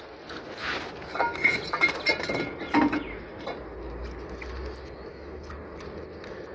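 Light clicks and clinks of an injector wiring-harness connector being handled and pushed onto a diesel engine injector. The clicks bunch together between about one and a half and three seconds in, then only faint handling follows.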